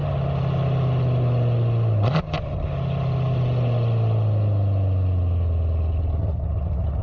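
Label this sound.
car exhaust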